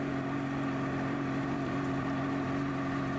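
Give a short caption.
Motorboat engine running at a steady speed while towing an inflatable tube, its pitch holding even.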